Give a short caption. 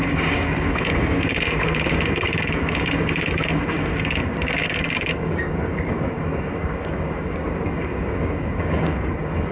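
Keisei 3000 series electric train running at speed, heard from inside at the front behind the driver's cab: a steady low rumble of wheels on rail.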